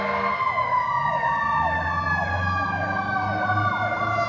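Fire truck sirens: a long steady wail that slowly falls in pitch, overlaid by a second siren's rapid repeating sweeps. A low truck engine rumble comes in about two seconds in.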